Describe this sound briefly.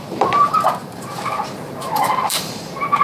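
Farmyard poultry calling.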